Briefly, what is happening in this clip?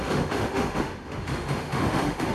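Norfolk Southern coal train's hopper cars rolling past, their steel wheels running on the rails.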